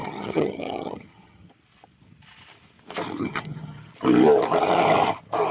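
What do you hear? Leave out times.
Two tigers fighting, snarling and roaring.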